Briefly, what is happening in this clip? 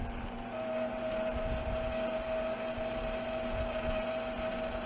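An 8×12 benchtop mini metal lathe running under cut as a 3/8-inch boring bar machines a brake rotor hub, its motor and gears making a steady whine over the cutting noise.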